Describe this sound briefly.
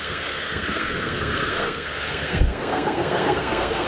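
High-pressure washer jet spraying water onto a car's wheels and body panels, rinsing off snow foam: a steady hiss that swells and dips as the spray moves.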